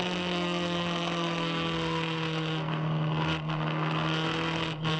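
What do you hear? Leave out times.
BMW HP2 Sport's boxer-twin engine under hard track riding.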